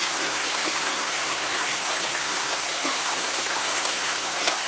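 Spring water falling from a small spout and splashing steadily into a muddy channel below, with a plastic bottle held under the stream to fill.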